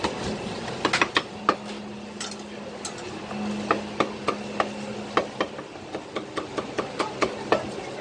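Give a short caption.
Cleaver chopping roast duck on a thick wooden chopping block.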